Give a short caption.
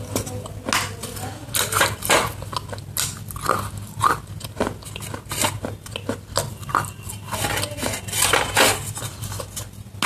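Close-miked biting and chewing of soft, water-soaked chunks: short crunches and crackles come in irregular clusters, with quieter chewing in between.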